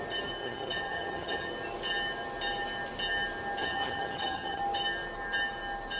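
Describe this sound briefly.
Diesel locomotive No. 532 running beside the platform: a steady engine rumble with a constant whine on top.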